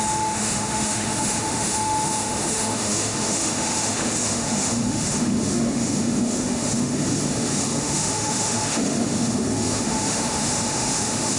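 Potato brush washing machine running: its rotating brush rollers and water sprays give a steady mechanical rumble with a constant whine. About four and a half seconds in, a sackful of potatoes poured onto the rollers tumbles and knocks, swelling the noise for a few seconds, and again briefly near the end.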